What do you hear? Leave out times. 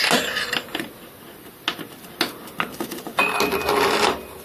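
Hand-tool handling sounds as a bicycle bottom bracket facing tool is oiled and fitted into the frame's bottom bracket shell: scattered metallic clicks and taps.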